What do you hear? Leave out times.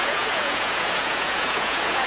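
Steady rush of a river running over rocks in small rapids.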